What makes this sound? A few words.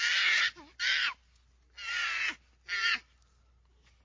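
monkey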